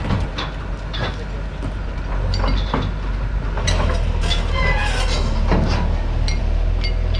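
JCB JS220 tracked excavator's diesel engine running steadily, pulling harder from about three and a half seconds in as it lifts a roof under load. Scattered clanks and creaks come from the roof's steel frame as it swings.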